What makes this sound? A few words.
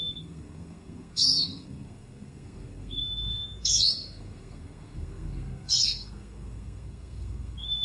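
songbird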